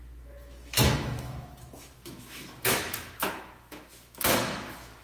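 Top-loading washing machine lid and clothes dryer door being opened and shut, giving about five sharp knocks and bangs. The loudest come about a second in and about four and a half seconds in.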